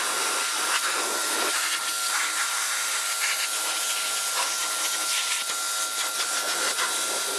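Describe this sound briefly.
Pressure washer spraying water onto a truck's soapy tyre and chrome wheel.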